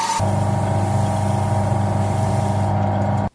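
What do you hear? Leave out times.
Metal lathe turning a brass part, the cutting tool shaving off brass chips over a steady machine hum.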